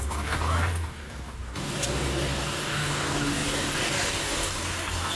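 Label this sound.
pickup truck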